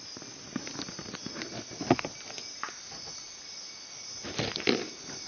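Steady high-pitched chorus of night insects in tropical rainforest, with scattered crackles and rustles of leaves and twigs as a tapir moves through the undergrowth, loudest about one and a half seconds in and again about four and a half seconds in.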